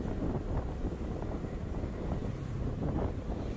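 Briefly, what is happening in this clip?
Heavy wind buffeting the microphone of a moving motorcycle, a steady low rumble with engine and road noise underneath.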